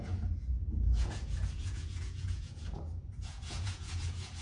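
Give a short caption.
Hand-sanding with a small piece of sandpaper along the edge-banded edges of a small solid-wood box.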